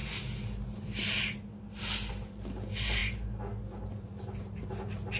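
Adhesive packing tape (lakban) being pulled off the roll and stuck over the holes in an RC crawler tyre: four separate ripping screeches, each about half a second long, then from about four seconds in a quick run of short sticky crackles as the tape is pressed and peeled.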